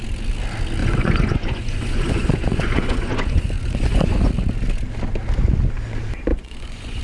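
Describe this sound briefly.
Mountain bike rolling along a dirt singletrack, heard from a chest-mounted camera: wind buffeting the microphone over the rumble of the tyres on dirt.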